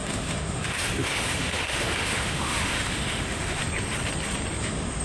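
Leaves and undergrowth rustling and crackling as a person crouches and pushes through dense brush, strongest in a few brief bursts about a half to two seconds in.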